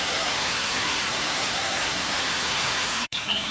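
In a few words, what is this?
rushing noise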